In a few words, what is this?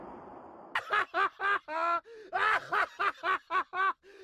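laughter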